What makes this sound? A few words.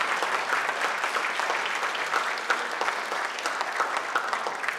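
applause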